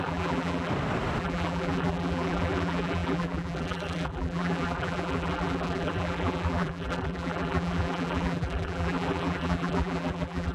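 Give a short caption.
Airflow rushing over the onboard camera's microphone of an FPV Raptor radio-controlled plane in flight, mixed with its motor and propeller: a loud, steady rush with short dips now and then.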